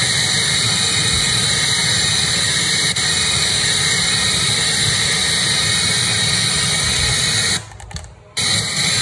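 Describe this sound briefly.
FM radio static hiss from a Bang & Olufsen BeoSound 3, tuned between stations while its presets are stepped through, with a couple of faint ticks.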